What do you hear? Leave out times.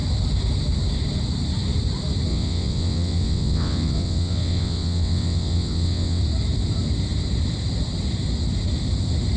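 Evening insect chorus: a steady, unbroken high chirring in several even bands, over a low continuous rumble.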